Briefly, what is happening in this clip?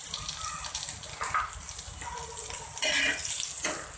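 Surmai (kingfish) slices sizzling in oil on a flat tawa, with a utensil knocking and scraping on the pan as the fried pieces are lifted off.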